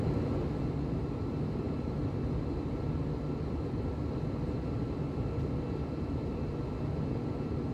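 Cabin noise inside an Airbus A319-115 in its climb: a steady, deep rush of airflow and CFM56 engine noise, with a faint steady whine above it.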